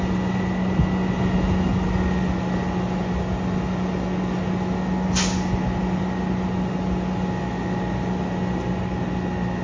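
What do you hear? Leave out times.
Autocar ACX Heil Half/Pack front-end loader garbage truck's CNG engine running steadily with a low hum and a steady high whine.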